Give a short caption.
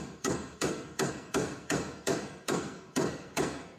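Hammer tapping a door hinge pin into its hinge barrel on a car door.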